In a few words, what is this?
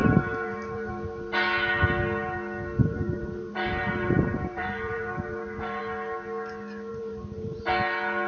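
church bell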